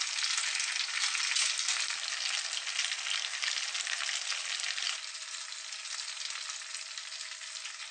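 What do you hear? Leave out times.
Yellow croakers pan-frying in a generous amount of oil: dense sizzling with sharp crackles and pops.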